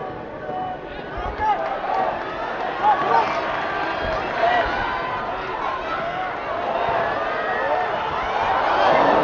Idrettsveien, Bergen, Norge - Goal!
At the game, the local fotball team (BRANN) scores a goal (at the 40 sec mark. gets loud).
Recorded with a ZOOM H1 right in front of the local supporters at a low gain due to sudden loudnes.
Bergen, Norway, 21 April